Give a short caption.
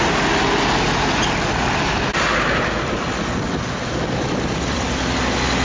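Heavy diesel trucks pulling past close by, their engines running loud under load.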